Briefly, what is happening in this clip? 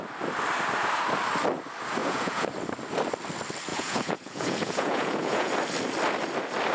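A Cessna 208 Grand Caravan single-engine turboprop touching down and rolling out along the runway, heavily overlaid by gusty wind buffeting the microphone.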